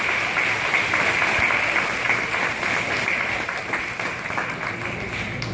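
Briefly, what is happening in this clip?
Audience applauding.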